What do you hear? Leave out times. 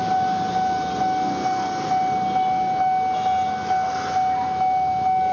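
Railway level-crossing alarm sounding one steady, unbroken high tone over street traffic and the low running of a minibus engine.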